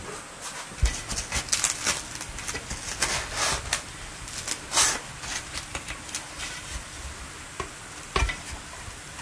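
Light clicks, taps and rustles of food and dishes being handled on a table as a tray of grilled corn is moved and radish slices are laid on a vegetable platter, with a dull thump about half a second in and another near the end.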